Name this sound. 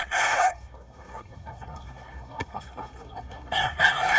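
chicken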